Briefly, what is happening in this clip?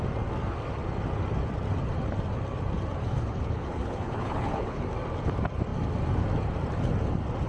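Steady wind rush and road noise from a moving motor scooter, the wind buffeting the microphone over the scooter's running.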